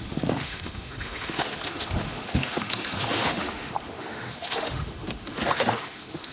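Small inflatable boat on the water: water lapping and splashing around the hull, with scattered knocks and rustles as the boat and gear are handled.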